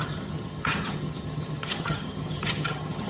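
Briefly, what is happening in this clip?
Kitchen knife cutting pieces of cow skin on a wooden cutting board: a dozen or so faint, irregular knocks of the blade striking the board.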